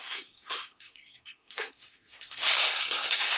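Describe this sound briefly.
Plastic snack packets rustling and crinkling as one is snipped open with scissors and the crunchy Kurkure snacks are poured out onto a ceramic plate.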